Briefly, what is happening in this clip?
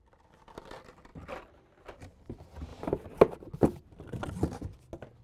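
Plastic blister-carded toy cars and a cardboard shipping case being rummaged through by hand.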